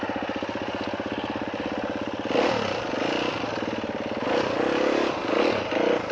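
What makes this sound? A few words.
motorcycle engine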